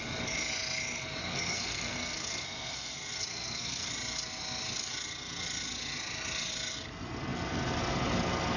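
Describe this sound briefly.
Homemade lapidary polishing machine's motor running steadily while a chrysocolla nugget is ground wet on its spinning 100-grit wheel.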